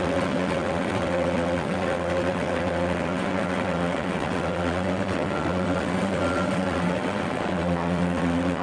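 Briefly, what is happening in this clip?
Heavy diesel engines of a Caterpillar 345C hydraulic excavator and a waiting transfer dump truck running steadily as the excavator digs and loads dirt.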